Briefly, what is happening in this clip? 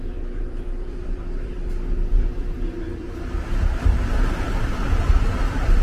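Mexico City Metro train: a steady door-warning tone sounds.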